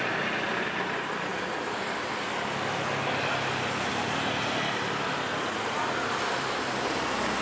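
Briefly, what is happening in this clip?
Steady engine and traffic noise that swells and eases off a few times.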